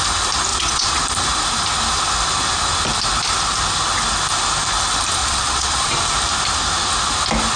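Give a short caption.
Breadcrumb-coated tuna fish balls deep-frying in hot oil: a steady sizzle with scattered crackles and pops.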